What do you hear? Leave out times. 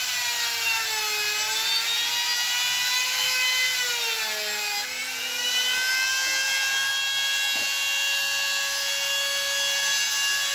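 Handheld electric trim router running continuously while it rounds over the edges of a wooden chair frame into a half-round profile. Its high whine sags in pitch again and again as the bit bites into the wood, and climbs back as it frees.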